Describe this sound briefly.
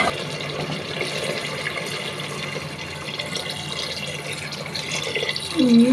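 Water poured from a bowl into a pressure cooker over chicken masala, a steady pouring splash.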